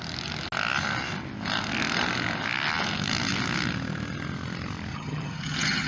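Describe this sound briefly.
Motocross bike engines revving hard as riders race past on the dirt track.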